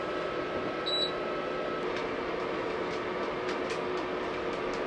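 A steady mechanical hum with a faint, even tone, and a few light clicks over it.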